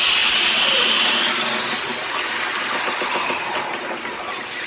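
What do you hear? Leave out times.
An ocean wave breaking and washing away.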